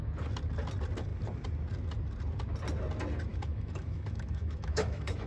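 Portable sewing machine stitching repairs into a sailboat's mainsail, running in a fast, even chatter of needle strokes with scattered clicks. It stops abruptly near the end.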